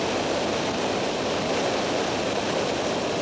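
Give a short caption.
Skyranger microlight in level flight, heard from on board: a loud, steady rush of engine, propeller and airflow noise.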